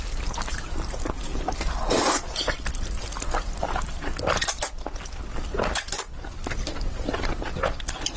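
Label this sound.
noodle slurping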